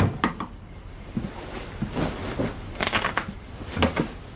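Playing cards being shuffled and handled on a table in several short bursts, with a couple of soft knocks.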